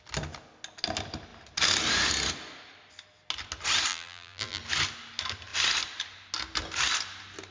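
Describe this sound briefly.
DeWalt cordless impact wrench hammering in a series of short bursts, spinning out the 3/8-inch head bolts that hold the cover on an ATV's primary drive clutch.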